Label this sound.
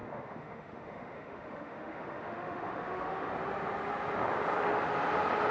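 electric locomotive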